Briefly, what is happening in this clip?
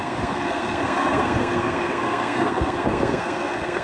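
Sonalika 60 RX turbo-intercooled tractor's diesel engine running steadily at a distance as it pulls a rotavator through a flooded rice paddy, with wind buffeting the microphone.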